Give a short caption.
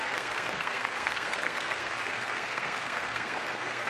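A large crowd applauding steadily.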